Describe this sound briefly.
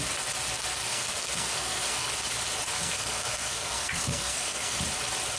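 Pork chop searing in a hot cast-iron skillet: a steady frying sizzle with scattered sharp pops of spattering fat.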